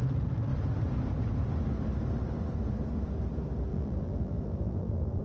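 Low, steady rumble of a nuclear explosion on archive test footage, starting abruptly and running on without a break.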